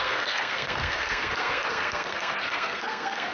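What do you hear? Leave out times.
Audience applauding in a large hall.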